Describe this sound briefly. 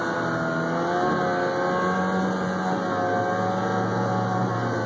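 Arctic Cat snowmobile engine running under way.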